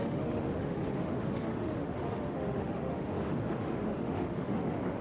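Wind buffeting the microphone in a steady, loud rumbling rush.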